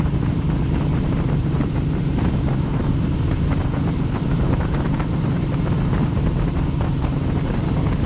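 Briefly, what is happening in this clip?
Helicopter in flight: loud, even rotor and engine noise with a constant low hum.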